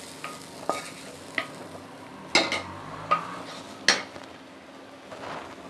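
Wooden spatula scraping around a nearly empty nonstick kadai, knocking sharply against the pan several times, with the loudest knocks between about two and a half and four seconds in.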